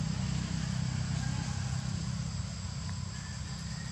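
Steady outdoor background noise: a constant low rumble under a thin, high, steady whine, with a few faint short whistles.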